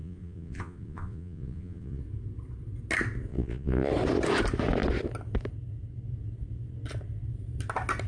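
Large plastic toy building blocks being handled: scattered clicks and clacks as pieces knock together, with a louder stretch of rustling and clattering about three and a half to four and a half seconds in. A low steady hum lies underneath.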